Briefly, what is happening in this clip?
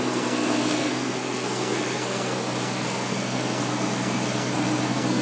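1987 Massey Ferguson 850 combine running under load as it harvests corn: a steady engine and machinery drone with a low hum, growing louder as the combine comes closer.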